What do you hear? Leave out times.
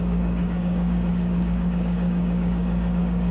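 Air conditioner running with a steady low hum and rushing noise. A few faint clicks of a plastic spoon against a plastic cup.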